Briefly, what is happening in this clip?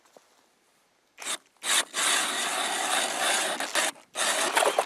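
Ice auger blades cutting into pond ice.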